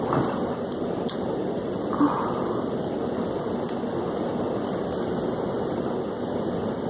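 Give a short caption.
Steady faint hiss of a quiet room, broken by a few soft handling rustles and light knocks.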